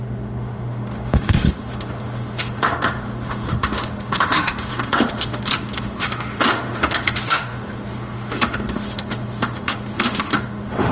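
Irregular plastic clicks and knocks as an object is poked into a top-loading washing machine's lid-lock slot to get past the lock, with a louder flurry of clatter near the end, over a steady low hum.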